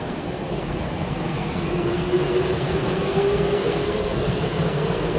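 Tokyo Metro 9000 series train heard from inside the car, with a steady low running rumble. A sharp click sounds right at the start. From about one and a half seconds in, the motor whine climbs slowly in pitch as the train picks up speed.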